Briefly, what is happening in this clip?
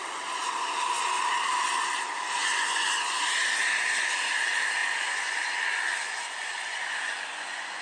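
A Mercedes-Benz OH 1626 coach driving past.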